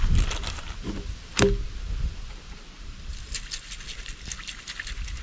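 Wind buffeting the microphone with a low rumble, then a single sharp clink from the cooking gear about one and a half seconds in. After that come faint, scattered crackling ticks.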